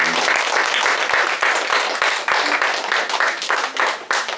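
Small audience clapping, with dense, irregular claps. The band's last guitar chord rings out under them and stops about half a second in.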